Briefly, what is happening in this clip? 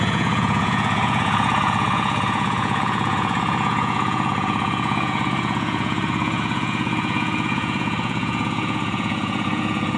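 Yanmar TF single-cylinder diesel engine on a two-wheel hand tractor running steadily under load as its cage wheels churn through a flooded paddy.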